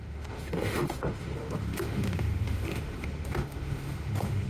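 Packing tape on a cardboard box being slit and pulled apart along the lid seam, with rustling cardboard and several sharp snaps and clicks as the tape and flaps give way.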